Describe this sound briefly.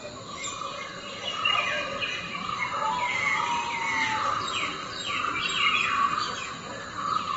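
Many small birds chirping and twittering, with quick downward-slurred notes, over a steady high insect drone.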